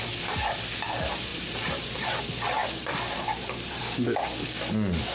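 Sliced turkey sausage sizzling in a nonstick frying pan while a metal spoon stirs it, with repeated scrapes and clicks of the spoon against the pan. About four and a half seconds in, a brief sound slides down in pitch.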